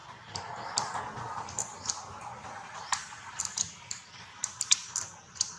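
Baby macaque suckling at its mother's nipple: irregular small mouth clicks, a few of them sharper and louder in the second half, over faint steady background noise.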